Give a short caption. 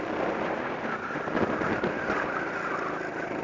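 Kart engine running under throttle, heard from on board, rising and easing as the kart drives through the corners, with a crackly, rough texture.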